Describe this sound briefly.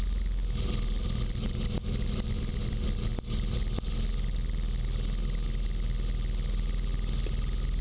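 Inflatable hovercraft running at speed over snow and ice, its engine and fan making a loud, steady low drone.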